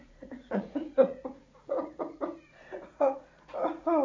The sound of my mother having a good laugh over the constant miowing of her cat all the time and says i think its all crazy. Very natural that i thought was good enough to share.
cats, funny, humour, laugh, miow